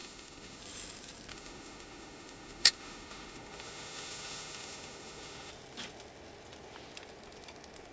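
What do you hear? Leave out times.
Lamb chops sizzling on the wire mesh grate of a charcoal grill, with several sharp metal clinks from tongs against the grate.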